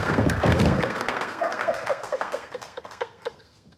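Audience applause at banquet tables, fading away over about three seconds. Partway through, a man laughs in a quick run of short, slightly falling 'ha' sounds.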